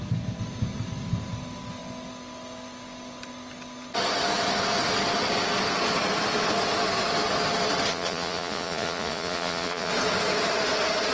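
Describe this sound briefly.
A low rumble with irregular knocks.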